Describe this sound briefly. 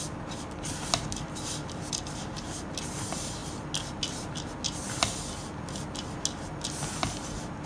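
Silicone spatula stirring a dry mix of flour, oats, chopped cashews and chocolate chips in a plastic bowl: a soft, continuous rubbing scrape with scattered light ticks.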